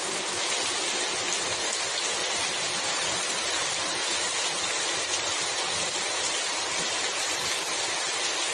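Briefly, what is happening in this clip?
Heavy rain pouring onto a wet, puddled street, a dense steady hiss.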